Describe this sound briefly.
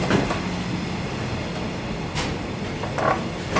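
Freight train of container flatcars rolling past close by: a steady rumble of the wagons, with irregular sharp clacks as their wheels cross rail joints.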